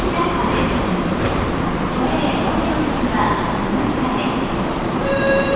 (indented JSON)
{
  "title": "tokyo - kiyosumishirakawa - train station",
  "date": "2010-07-26 10:09:00",
  "description": "at the train station - anouncements, signs, train driving in\ninternational city scapes - topographic field recordings",
  "latitude": "35.68",
  "longitude": "139.80",
  "altitude": "6",
  "timezone": "Asia/Tokyo"
}